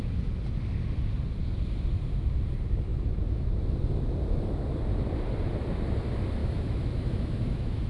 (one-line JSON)
{"title": "Nantian, Daren Township, Taitung County - Morning seaside", "date": "2018-03-28 08:28:00", "description": "Morning seaside, Bird call, Sound of the waves", "latitude": "22.28", "longitude": "120.89", "altitude": "4", "timezone": "Asia/Taipei"}